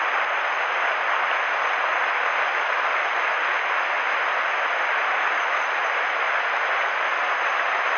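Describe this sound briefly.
Mountain stream rushing steadily over a small rocky cascade.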